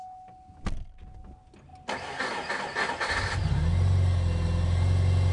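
A car's steady warning tone sounds with short breaks, a loud clunk comes about half a second in, then the starter cranks for about a second and a half and the engine catches about three and a half seconds in and settles into a steady idle.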